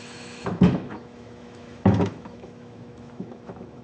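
Water spraying from the nozzle holes of a faucet-mounted flushing adapter into a plastic bucket, cut off shortly into the clip as the tap is shut. Two sharp knocks follow, one right after the water stops and one about two seconds in, as the plastic bucket is handled and set down in the utility sink.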